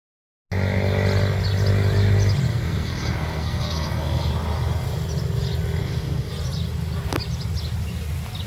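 Outdoor ambience: a low hum, with short, high chirps of small birds repeating irregularly over it. A steady droning tone sounds for the first couple of seconds, and a single sharp click comes about seven seconds in.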